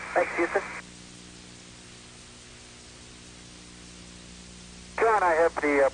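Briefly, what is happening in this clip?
Radio voice transmissions that sound thin and narrow, over a steady hiss and a low electrical hum.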